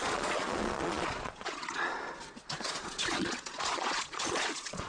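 Water splashing and sloshing in an ice-fishing hole around a walleye held there by a lip gripper, in irregular surges with a few sharp knocks from handling.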